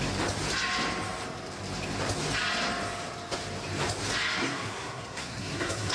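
Vertical form-fill-seal packaging machine running through its bagging cycle: a swelling hiss with sharp clicks and knocks repeating about every two seconds, over a steady low hum.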